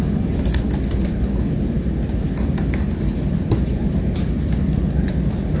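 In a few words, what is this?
keyboard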